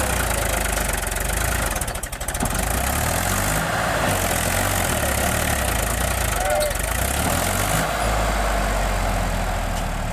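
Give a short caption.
Mahindra B 275 DI tractor's three-cylinder diesel engine working hard to haul a heavily loaded trailer through soft mud, its revs rising and falling again and again as it strains.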